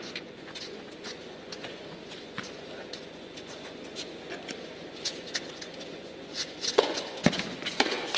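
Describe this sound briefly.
Tennis balls struck by rackets and bouncing on an indoor hard court during a doubles point: a series of sharp, separate pops spaced irregularly through the rally.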